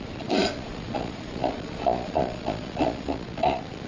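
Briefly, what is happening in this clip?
Small metallic clicks and ticks of a screwdriver turning a screw into the sheet-metal heat box on a small engine, irregular.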